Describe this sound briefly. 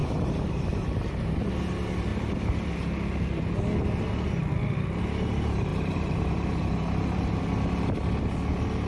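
Motorcycle engine running while riding, with a steady low rumble from the ride and engine tones rising and falling slightly as the speed changes.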